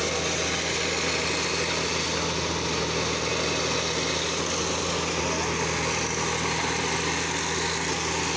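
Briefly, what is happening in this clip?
Plasser & Theurer track tamping machine running steadily, a constant diesel hum with an even hiss over it.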